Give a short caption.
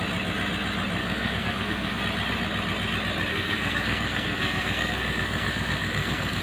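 Leyland P76 4.4-litre V8 running at a steady idle on twin Zenith-Stromberg carburettors, exhausting through a pair of Harley-Davidson motorcycle mufflers. The idle is only roughly set, as the engine has not yet been tuned.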